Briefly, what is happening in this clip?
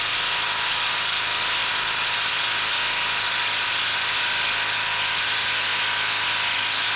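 Makita brushless 1/2-inch cordless impact wrench hammering without a break as it drives a long screw into a log, the screw going down very slow in the dense wood.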